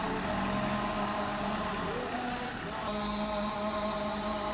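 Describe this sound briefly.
A DFSK mini truck's small engine running and pulling away, its pitch rising and falling as it moves off through the gears.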